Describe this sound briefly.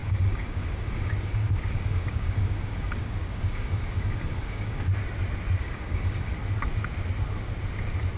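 Low, steady rumble of road noise from a moving vehicle, heard from inside.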